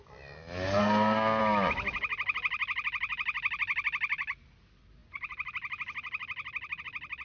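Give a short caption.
Cows mooing, four long moos that rise and fall in pitch.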